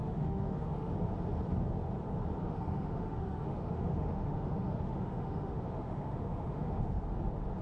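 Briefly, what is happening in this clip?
Steady in-cabin drone of a BMW 330d cruising at motorway speed: its three-litre straight-six diesel and tyre and road noise, a constant low rumble that holds even throughout.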